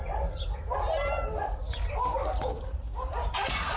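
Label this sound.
cat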